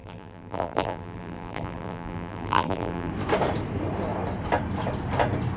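A run of sharp metallic clicks and knocks from hand-tool work on the steel truck bed panel while quarter-inch rivet nut inserts are fitted and crimped into its drilled holes, with handling noise in between.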